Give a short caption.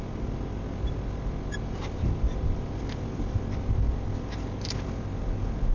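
Soft, uneven low thuds and rumble from movement while writing with a marker on a glass board, with a few faint clicks.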